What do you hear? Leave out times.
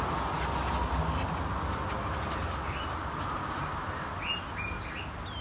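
Small birds chirping in short, high calls, on and off, over steady outdoor background noise.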